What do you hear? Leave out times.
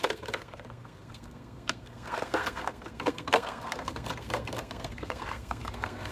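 Baby bottles being washed by hand in a basin: water splashing and sloshing, mixed with a rapid run of small clicks and knocks of plastic.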